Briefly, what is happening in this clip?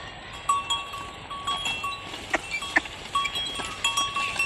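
A small bell on a working ox clinking irregularly as the animal walks, each clink ringing at the same few pitches.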